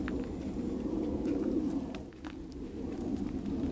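A dove cooing: low, soft coos that repeat, easing off briefly a little after two seconds in.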